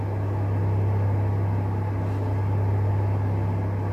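Steady low electrical hum with a faint even hiss, unchanging throughout: background room noise with no distinct event.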